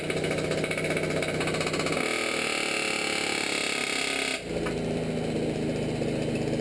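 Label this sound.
air hammer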